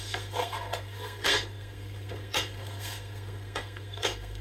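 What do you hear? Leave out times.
Scattered clicks, knocks and rubbing as a monitor stand's column is handled and pressed against the back casing of a monitor on a wooden bench.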